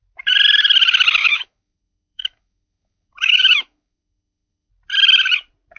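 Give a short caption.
Lure recording of Asian palm civet (musang pandan) calls.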